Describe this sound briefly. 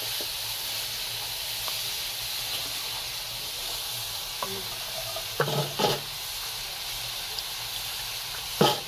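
Chopped green vegetables sizzling as they fry in an aluminium pan, with sharp knocks and scrapes of a wooden spatula stirring them against the pan.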